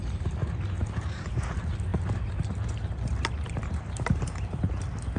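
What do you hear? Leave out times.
Hoofbeats of a sorrel quarter horse loping on the sand footing of an arena, a run of short, uneven knocks over a steady low rumble.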